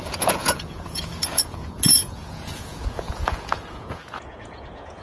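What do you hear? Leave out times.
Irregular clinks and knocks with a stretch of rustling, like things being handled.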